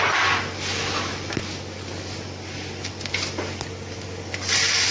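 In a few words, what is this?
frying food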